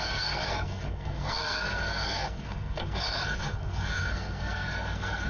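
Hand-turned Porta-Tool counterbore cutter scraping metal from the liner counterbore of a Cummins ISX 15 block, a thousandth of an inch per cut, to reseat a dropped cylinder liner. It makes a rasping scrape in four strokes about a second apart, over a steady low hum.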